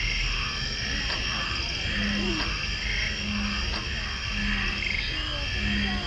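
Frogs croaking: short, low calls repeating about once a second, over a steady background hiss with faint voices.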